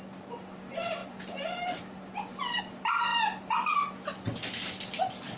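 Dachshund puppy whining and yelping in a string of short high cries that rise and fall in pitch, the loudest about three seconds in. Near the end comes a run of quick clicks and scratches as it scrabbles up the baby gate.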